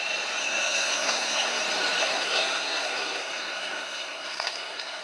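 Centenary-class tram 648 passing close by on its rails: wheel and running noise with a steady high whine, swelling to its loudest about one and a half to two and a half seconds in and fading as it moves away, with a few sharp clicks about four and a half seconds in.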